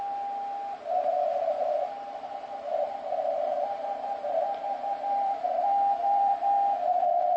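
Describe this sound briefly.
Morse code from the SVO Olympia Radio coast station, received in CW mode on a Kenwood TS-590S at 8424 kHz. A single keyed tone sends dots and dashes with several long unbroken tones between groups, over narrow-filtered band hiss.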